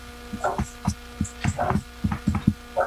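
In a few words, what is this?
handling noise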